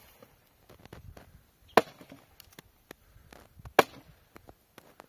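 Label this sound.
impacts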